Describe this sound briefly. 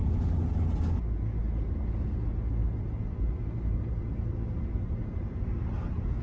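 Steady road and engine rumble inside a moving camper van's cabin.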